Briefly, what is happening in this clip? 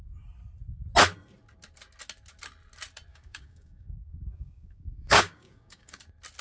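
Rifle firing handloaded rounds with CCI 450 small rifle magnum primers.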